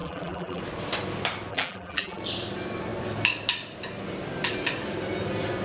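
Sharp knocks and clicks, about eight in loose pairs, as a door is unlatched and pushed open, over a steady low hum.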